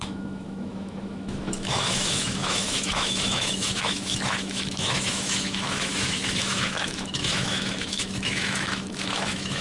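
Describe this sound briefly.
A thick, creamy mixture of rice, stuffing, sour cream and mayonnaise being stirred with a spatula in a glass bowl.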